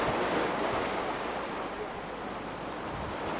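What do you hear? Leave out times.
Small sea waves washing against shore rocks.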